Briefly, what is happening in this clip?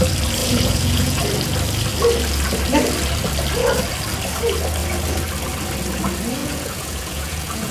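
Tap water running and splashing steadily.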